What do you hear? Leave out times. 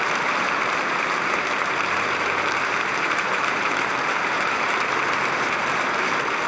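A large crowd applauding steadily, a dense even clapping that holds at one level.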